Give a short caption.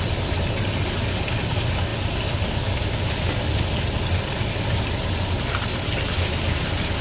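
Whole mojarras frying in a skillet of hot oil, a steady sizzle throughout, with a low steady hum underneath.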